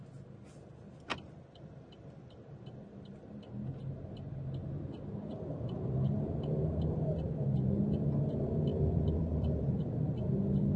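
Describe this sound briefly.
Car pulling away and accelerating, heard from inside the cabin.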